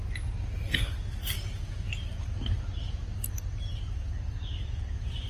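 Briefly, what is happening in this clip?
Long-tailed macaque biting and chewing mango: scattered soft, crisp clicks and smacks.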